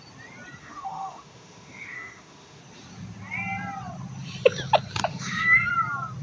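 Cat meowing: four short meows, each rising and falling in pitch, about a second apart. A couple of sharp clicks, the loudest sounds, come just past the middle, and a low steady hum sets in about halfway.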